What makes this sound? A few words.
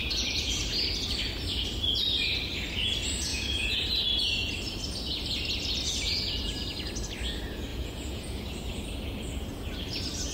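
birds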